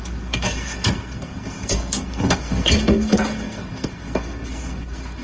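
Channel-lock pliers gripping and working a stuck nail loose from a port light window frame: a string of sharp metallic clicks and knocks, bunched near the start and again about two and a half seconds in.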